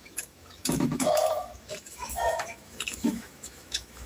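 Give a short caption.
Chewing and mouth noises while eating steamed momo dumplings, coming in irregular bursts with small clicks in between.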